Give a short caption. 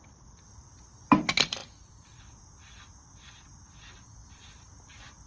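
Insects trilling steadily in a high thin band.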